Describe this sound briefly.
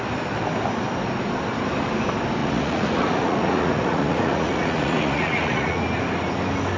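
Nathan K5LL five-chime air horn on an LIRR EMD DE30AC diesel locomotive sounding for a grade crossing.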